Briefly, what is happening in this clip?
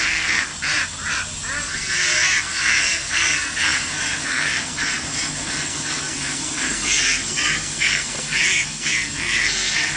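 A flock of domestic ducks quacking and chattering continuously at feeding time, as they are given duckweed.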